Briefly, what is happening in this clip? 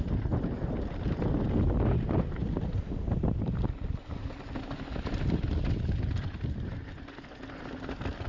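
Mountain bike riding down a dirt trail.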